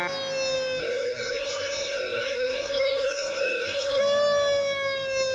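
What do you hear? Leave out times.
Fire truck siren.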